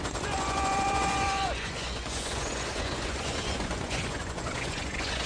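Sustained automatic gunfire, many rapid shots without a break. About half a second in, a long held yell rises over it and lasts about a second.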